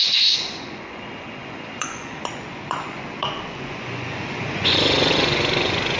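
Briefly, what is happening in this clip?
Persian kittens mewing in short, high-pitched squeaky calls.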